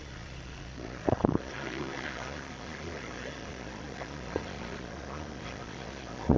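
Vehicle engine running at a steady low hum, heard from the moving vehicle, with a couple of short knocks about a second in. Near the end, loud wind buffeting hits the microphone suddenly.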